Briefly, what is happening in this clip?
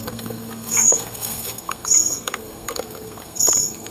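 Irregular crackling, clicking and small squeaks as sun-softened, jelly-like adhesive peels apart while the glass safety lens is prised up off a color CRT face.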